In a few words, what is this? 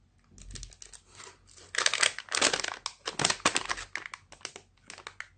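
packaging bag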